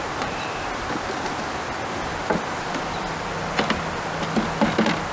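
Wooden hive frames clicking and knocking lightly against the hive box as they are slid into place, with more knocks near the end. Honeybees hum faintly underneath, a steady drone starting about halfway through.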